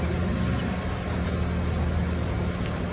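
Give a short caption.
Car engine running with a steady low hum as the car creeps forward.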